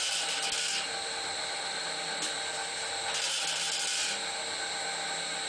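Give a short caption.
A homemade rotational casting machine turns its welded steel frame on a worm gearbox's output shaft, with a steady motor and gearbox hum.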